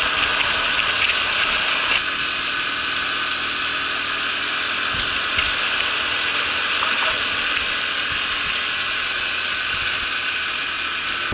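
Honda Super Cub's single-cylinder four-stroke engine running at a steady cruise on the move, a steady high-pitched whine. It cuts off abruptly right at the end.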